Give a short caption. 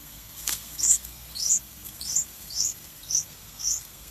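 Yellow-vented bulbul nestlings begging for food.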